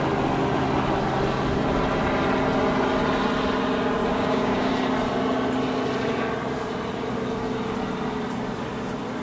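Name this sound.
engine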